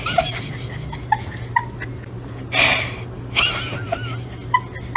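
Doberman puppy making short, high little squeaks, five or so spaced irregularly, with a short breathy puff about three seconds in and a faint wavering whine just after.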